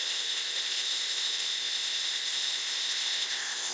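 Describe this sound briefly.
Angle grinder running with its disc held against carved wood, a steady whine that wavers as the disc bites and scrapes.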